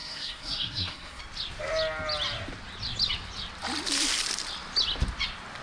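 A goat bleats once, a short wavering call about one and a half seconds in, over small birds chirping repeatedly in the background. About three and a half seconds in comes a brief rustling hiss as grain is scattered from a scoop onto a plastic tub, and a dull thump follows about a second later.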